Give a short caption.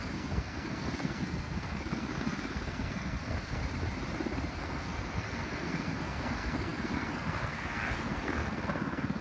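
Military helicopter rotors and engines running, a loud, steady noise.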